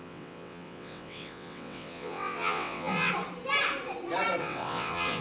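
Schoolchildren's voices calling out in a classroom, starting about one and a half seconds in after quiet room noise and overlapping.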